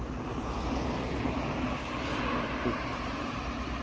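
A motor vehicle passing on the street, its road noise swelling to a peak a couple of seconds in and then easing off.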